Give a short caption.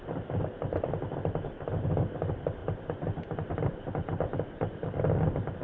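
Fireworks crackling: a dense, rapid run of small pops and crackles, with low rumbling booms coming and going.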